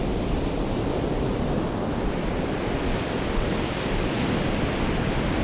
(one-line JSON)
{"title": "坂里沙灘, Beigan Township - sound of the waves", "date": "2014-10-13 13:09:00", "description": "Sound of the waves, In the beach, Windy\nZoom H6 +Rode NT$", "latitude": "26.22", "longitude": "119.98", "altitude": "1", "timezone": "Asia/Taipei"}